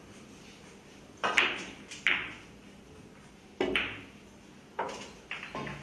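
Pool balls knocking during a shot on a Chinese eight-ball table: the cue striking the cue ball and ball-on-ball clicks, about six sharp knocks spread over four seconds starting about one and a half seconds in.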